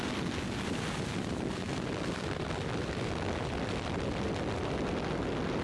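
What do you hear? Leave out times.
Motorcycle riding at road speed: heavy wind rushing over the camera microphone, with the engine running underneath.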